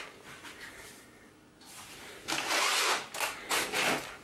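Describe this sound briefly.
Plastic zip bags of small parts crinkling and sliding across a cutting mat as a hand gathers them into a pile. The sound comes in several short spells.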